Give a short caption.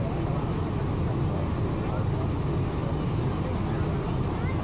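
Distant rumble of an Atlas V rocket climbing away after launch: a steady, low, crackling roar.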